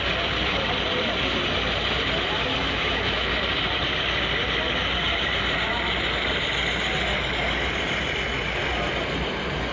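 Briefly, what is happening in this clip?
Horn of a sound-equipped HO-scale model diesel locomotive blowing three long blasts, each longer than the last, over the steady din of a busy exhibition hall.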